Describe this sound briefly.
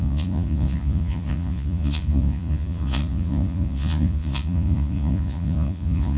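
A fire burning in a metal fire pit: a low rumble of flame with scattered pops and crackles.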